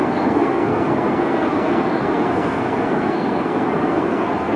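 Jet engines of taxiing airliners, a steady low drone without change.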